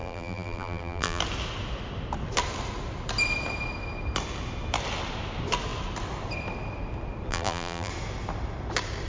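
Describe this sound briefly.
Badminton racket striking a shuttlecock again and again in a drill.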